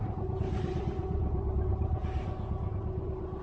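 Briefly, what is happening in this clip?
Fishing boat's engine running with a steady low rumble and a steady hum over it.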